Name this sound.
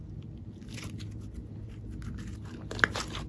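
slime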